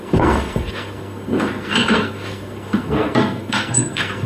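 Wooden knocks and bumps from a heavy oak beam being handled and offered up against a wall, a handful of short sharp knocks spread through, the first the loudest.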